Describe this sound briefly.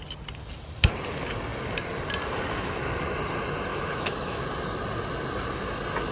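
Screw-on gas canister camping stove being lit: a few small clicks.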